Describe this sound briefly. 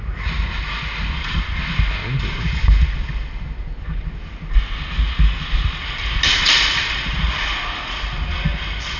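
Rustling and shuffling of an airsoft player's clothing and gear against a body-worn camera as he moves through a doorway.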